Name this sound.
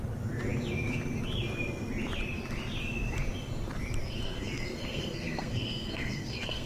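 bird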